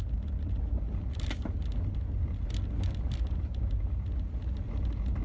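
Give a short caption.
Car driving on a gravel road, heard from inside the cabin: a steady low rumble of engine and tyres, with scattered sharp ticks.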